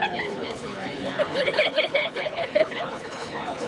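Indistinct conversation and chatter around a restaurant table, with no clear words standing out.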